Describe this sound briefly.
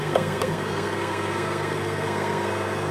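Electric potter's wheel motor humming steadily while it spins.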